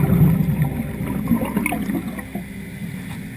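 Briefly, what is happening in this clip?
Scuba diver's exhaled bubbles gurgling and rumbling underwater, heard through a camera housing.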